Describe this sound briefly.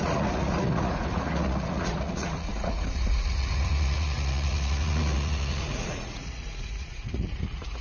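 Foton Auman dump truck's diesel engine running steadily at idle with the bed raised.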